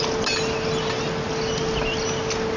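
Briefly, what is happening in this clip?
Battery-electric 5-inch gauge model tramcar running.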